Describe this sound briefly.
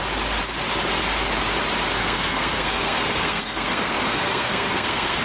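Short, high parrot squeaks, six of them at irregular intervals.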